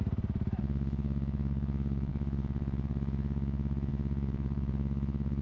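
Honda CRF450RL's single-cylinder four-stroke engine, breathing through a Yoshimura RS-4 full exhaust, idling at a steady, fast, even putter.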